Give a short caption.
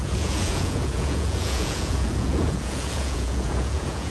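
Strong wind buffeting the microphone on a small boat under way over open sea, with water rushing and splashing along the hull.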